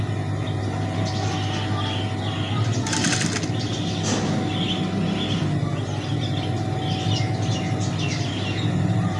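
Birds chirping in the background over a steady low hum, with a short rattle about three seconds in.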